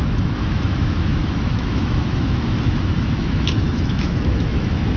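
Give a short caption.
Steady low rushing roar of water pouring down a dam spillway, with a few light clicks.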